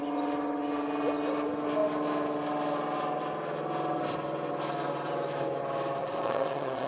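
Engine of a radio-controlled model Spitfire in flight, a steady drone whose pitch shifts slightly about halfway through.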